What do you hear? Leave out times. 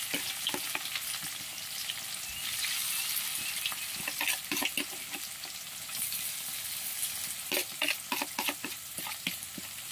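Battered oyster mushrooms deep-frying in hot oil in a wok.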